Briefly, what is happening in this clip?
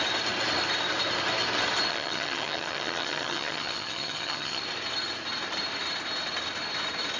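Restored Atlas metal lathe switched on and running in reverse, its quarter-horsepower GE motor driving the headstock in back gear with the power feed engaged: a steady mechanical running noise with a high whine.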